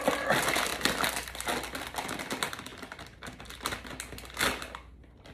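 Crinkly snack-chip bag crackling as it is wrestled and torn open, a dense run of crinkles that thins out, with one sharp crackle near the end.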